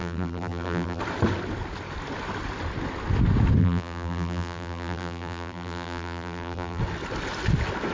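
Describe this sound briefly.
Wind and moving water on open flatwater, with scattered small splashes from a kayak paddling and turning.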